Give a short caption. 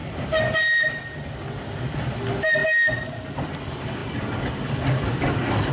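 Manx Electric Railway tramcar with its trailer approaching and passing close by, the rumble of its wheels and motors growing louder as it nears.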